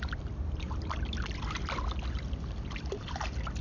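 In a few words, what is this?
dog splashing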